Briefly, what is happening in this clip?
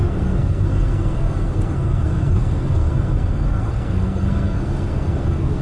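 Steady low rumble of a car driving, heard from inside the cabin.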